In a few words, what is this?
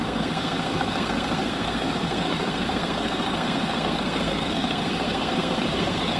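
engine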